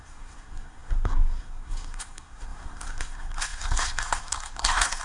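Crinkling and tearing of a 2019 Bowman baseball card pack's wrapper being opened by hand. Scattered crackles early on turn into a dense run of sharp crinkles over the last two seconds or so.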